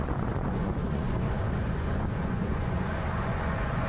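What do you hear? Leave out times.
Steady wind noise buffeting the microphone of a camera on a road bike riding at speed, with a faint steady whine underneath.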